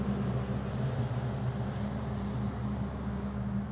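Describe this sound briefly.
Electric push-pull commuter train of double-deck coaches approaching, its Siemens Taurus EU47 locomotive pushing at the rear: the rumble of wheels on rail grows steadily louder, with a low steady hum under it.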